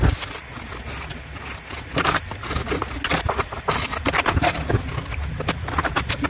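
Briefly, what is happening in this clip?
Colour pencil scratching across paper in short, irregular strokes, with occasional sharp taps and clicks.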